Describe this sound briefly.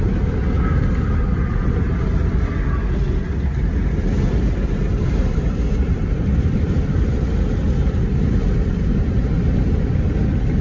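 Steady low road and engine rumble heard inside a car's cabin while driving at highway speed.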